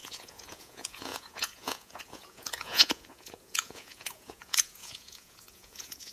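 A person biting and chewing Korean yangnyeom (sauced fried) chicken: irregular crunches of the fried coating mixed with chewing, loudest about three seconds in and thinning to a few soft chews near the end.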